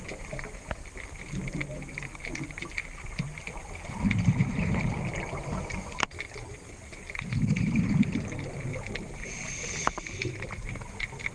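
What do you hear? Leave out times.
Underwater sound of a scuba diver breathing through a regulator.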